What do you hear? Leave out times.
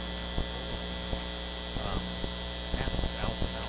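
Low, steady electrical mains hum from the sound system, with faint scattered clicks.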